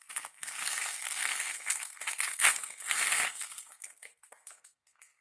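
Clear plastic bag crinkling and rustling as it is pulled off a pair of bangles, fading out about four seconds in.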